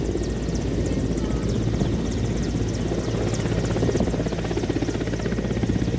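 Mi-17-type military transport helicopter hovering low close by, its rotor beating in a fast, steady chop over a loud engine noise.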